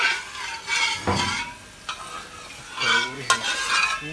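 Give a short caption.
Beef soto broth sizzling and bubbling in a black iron pan on a gas stove, with a metal spoon clinking and scraping against the pan.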